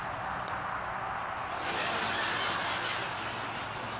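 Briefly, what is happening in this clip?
Steady outdoor background noise on an open green.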